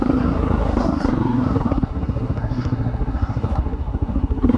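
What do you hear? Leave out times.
ATV engine running steadily under way.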